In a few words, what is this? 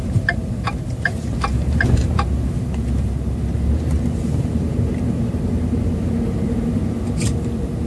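turn signal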